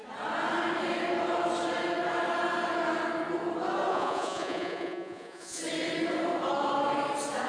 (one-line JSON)
{"title": "Parkowa, Sokołowsko, Poland - Nedělní mše v Kościółe pw. Matki Bożej Królowej Świata", "date": "2019-08-18 10:01:00", "description": "Recorded Sunday morning (on ZOOM H2N), during the art festival Sanatorium of Sound in Sokolowsko.", "latitude": "50.69", "longitude": "16.24", "timezone": "GMT+1"}